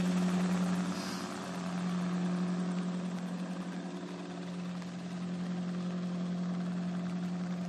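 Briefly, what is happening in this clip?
Helisport CH7 Kompress light helicopter flying away after take-off. Its engine and rotor noise holds a steady pitch while slowly fading, with gentle swells in loudness.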